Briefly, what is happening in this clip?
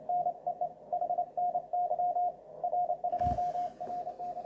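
Morse code (CW) received on a Yaesu FTDX3000 ham transceiver.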